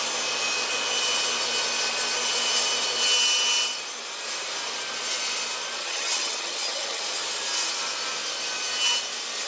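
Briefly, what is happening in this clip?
DeWALT DWE7485 jobsite table saw running steadily and cutting through wood, throwing sawdust out of its dust port.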